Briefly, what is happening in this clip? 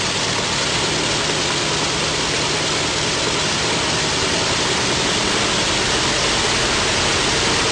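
Pratt & Whitney R-4360 Wasp Major 28-cylinder radial aircraft engine running on a test stand, its propeller turning.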